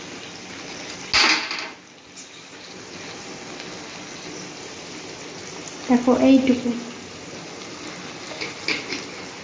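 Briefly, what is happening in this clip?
Chopped onion, capsicum and garlic frying in sauce in a wok, sizzling, while a slotted spoon stirs and scrapes against the pan.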